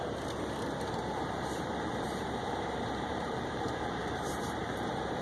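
An Acura car driving on a gravel road, heard from inside the cabin: steady engine and tyre noise with no change throughout.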